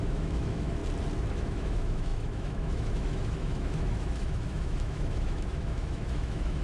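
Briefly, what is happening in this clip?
A Suzuki EECO's 1.2-litre engine running while the van drives, with a steady low road rumble. The engine note shifts a little now and then as the speed changes.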